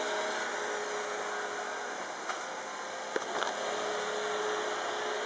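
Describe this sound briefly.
Small DC hobby motors spinning the lift fan and rear propeller of a homemade battery-powered hovercraft, whirring steadily with a faint hum.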